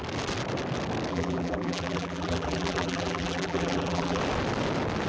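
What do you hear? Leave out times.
Motorcycle engine and road noise with wind rushing over the microphone, heard from the rider's seat while riding.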